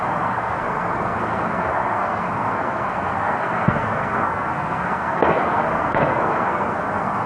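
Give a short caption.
Distant neighbourhood fireworks and firecrackers: a steady far-off din.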